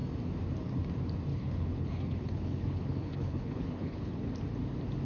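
A steady low rumble, with a few faint clicks from a cat chewing and licking wet cat food off a plastic tray.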